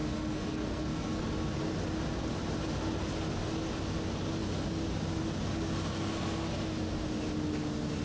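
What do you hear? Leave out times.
Diesel railcar under way, heard from inside the KiHa 28 passenger cabin: a steady engine drone over the rumble of the wheels on the rails.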